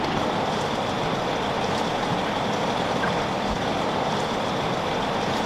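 Steady, even hiss of rushing water, with a faint steady high tone running through it.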